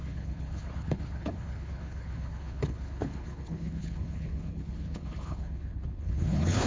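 Ford F-150 engine idling through a Flowmaster 70 Series muffler with a reused resonator and side-exit pipe: a steady, meatier low rumble with a few light clicks over it. Near the end the engine is revved and its pitch climbs.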